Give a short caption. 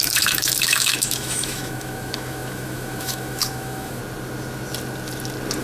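Kitchen work sounds.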